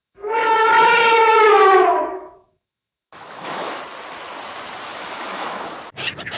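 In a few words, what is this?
elephant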